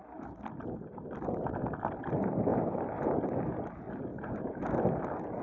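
Wind buffeting the microphone of an Akaso V50X action camera on a moving bicycle: a rushing that grows louder about a second in, then swells and dips in uneven gusts.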